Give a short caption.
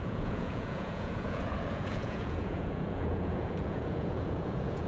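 Steady wind noise on the microphone mixed with the wash of ocean surf, with a few faint clicks.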